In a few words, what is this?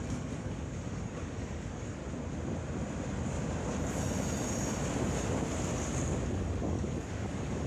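freight train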